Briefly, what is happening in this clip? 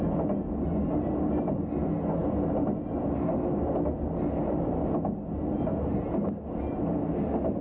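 Diesel railcar running along the line, heard from on board: a steady engine drone and rumble of wheels on rails, with scattered clicks from the track.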